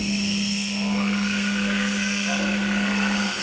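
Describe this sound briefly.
REU 1326 ATC CNC router running without cutting.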